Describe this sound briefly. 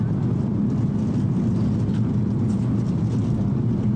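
Cabin noise inside an Airbus A330-300 airliner in flight: a steady low drone from its Rolls-Royce Trent 700 engines and the airflow past the fuselage.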